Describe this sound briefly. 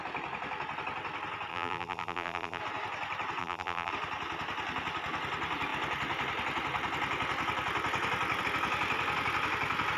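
SIFANG 20-horsepower single-cylinder diesel power tiller running under load as it churns and puddles a flooded paddy with its blades.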